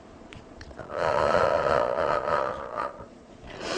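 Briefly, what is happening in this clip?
A woman breathing hard with the effort of a Pilates exercise: three long, audible breaths.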